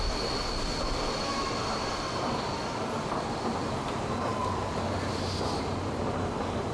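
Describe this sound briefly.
A passenger train running on the track beside the platform.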